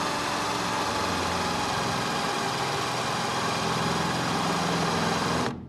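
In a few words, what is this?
drill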